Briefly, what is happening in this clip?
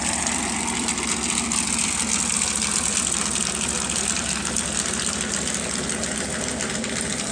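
Built big-block Chevrolet V8 with a wild cam idling through open side-pipe exhaust in a 1973 Corvette.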